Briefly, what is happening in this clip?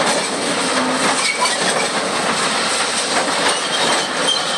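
Hydraulic concrete crushers on demolition excavators breaking up a concrete road deck: diesel machinery running under a dense, continuous clatter and crunch of concrete and steel.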